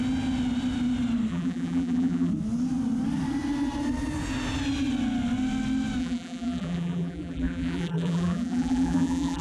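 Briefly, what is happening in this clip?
A 5-inch race quadcopter's four Racerstar BR2205 2300kv brushless motors and propellers whining in flight, the pitch rising and falling constantly with throttle.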